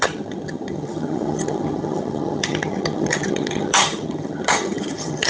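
Hard plastic clicks and rubbing as the detachable arms of a SwitchBot Curtain motor are handled and snapped back onto its body. A handful of sharp clicks, the two loudest about four and nearly four and a half seconds in, over a faint steady rustle.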